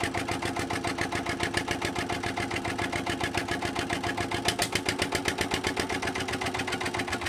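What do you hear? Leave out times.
Petter AVA1 single-cylinder air-cooled diesel stationary engine running steadily with an even beat.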